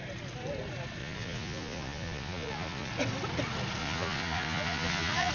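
De Havilland DH60X Moth biplane's piston engine and propeller running as it flies low over the airfield, growing louder toward the end.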